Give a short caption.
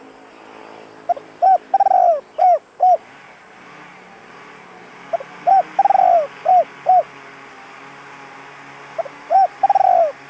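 Spotted dove cooing.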